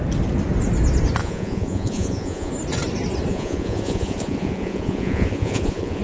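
Small stick fire crackling in a wood-burning box stove, giving a few sharp pops over a steady low rumble. Birds chirp in short high calls now and then.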